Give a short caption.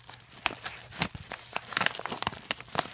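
Manila paper envelope being torn open by hand, with irregular crackles and rips of the stiff paper as it is worked open.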